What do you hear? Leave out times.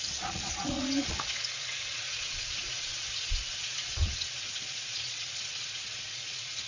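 Butter melting in hot olive oil in a large pan, sizzling steadily.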